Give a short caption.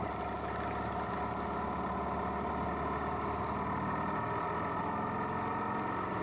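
Motorcycle engines running steadily.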